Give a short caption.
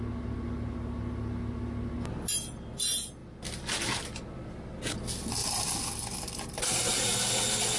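Light clicking and clattering of small items being handled, over a steady low hum.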